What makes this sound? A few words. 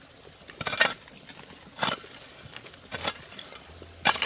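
hoe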